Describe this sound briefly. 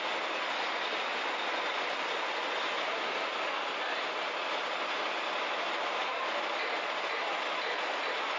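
Truck-mounted knuckle-boom crane at work: the truck's engine and crane hydraulics make a steady mechanical noise as a load is lifted.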